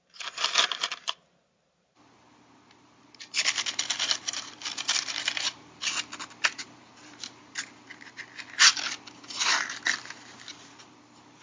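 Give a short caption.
Wooden matches handled in their cardboard matchbox, rattling and scratching in many short bursts.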